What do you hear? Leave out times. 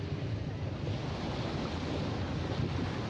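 Steady wind buffeting the phone's microphone, over the continuous wash of sea surf.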